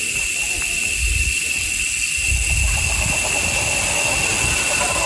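Rainforest ambience: a steady high-pitched insect drone over an even hiss, with occasional low rumbles. Near the end a wavering animal call begins and grows louder.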